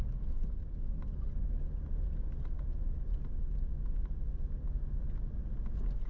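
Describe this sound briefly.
A vehicle driving along a dirt track: a steady low engine drone and road rumble, with scattered short knocks and rattles.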